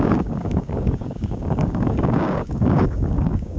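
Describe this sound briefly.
Wind buffeting a body-worn camera's microphone on an open pier, mixed with knocks and rustles from handling.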